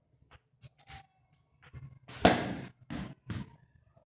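Baseball bat hitting a weighted training ball (a Precision Impact slug) off a batting tee. A few faint clicks come first. The hit is one sharp, loud knock about halfway through, followed by two shorter knocks.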